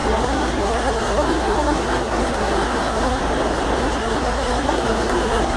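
Steady rush of a fast mountain river, with a Volvo FL10 truck's diesel engine running low underneath as the truck creeps forward.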